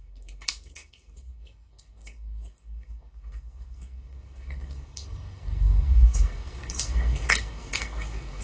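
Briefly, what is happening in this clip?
Pomeranian chewing and crunching a duck cartilage treat close to an earphone microphone: gnawing with many sharp, crisp crunches.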